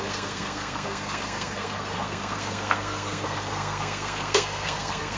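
Water pouring steadily from a return pipe into a koi fry tank, with a constant splashing rush over a steady low hum. A single sharp click sounds about three-quarters of the way in.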